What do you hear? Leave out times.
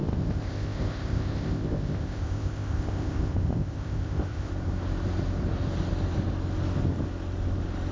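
Mariner outboard motor running steadily at speed, a constant engine drone, with water splashing against the hull as the boat cuts through choppy waves and wind buffeting the microphone.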